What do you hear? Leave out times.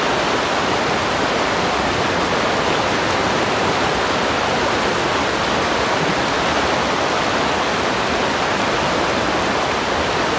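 Steady rushing of a fast, shallow river running over rocks and riffles.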